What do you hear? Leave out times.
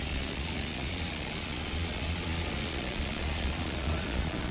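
Wet-street traffic: cars driving over rain-wet cobblestones with tyre hiss, and a vintage electric tram running on its rails.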